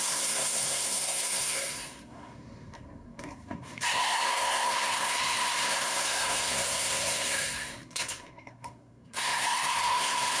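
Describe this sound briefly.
Skil cordless electric screwdriver backing out long machine screws.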